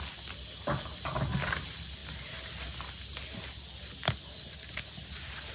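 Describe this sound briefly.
Steady high insect drone with short repeated chirps, under scattered light knocks and rustles.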